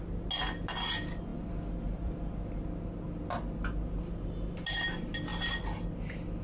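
A metal spoon scraping and clinking against a small frying pan and aluminium foil trays while spooning out toasted mint in oil: a cluster of ringing clinks about half a second in, two light taps in the middle, and another cluster around four and a half seconds in.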